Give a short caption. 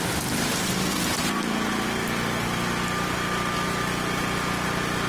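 Rain falling steadily, with the steady hum of a Westinghouse WPRO8500 portable generator running underneath.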